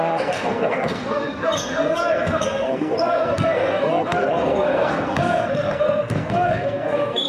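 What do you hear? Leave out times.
A basketball being dribbled, with sneakers squeaking on the gym floor in short sliding chirps, and voices calling out in an echoing gym.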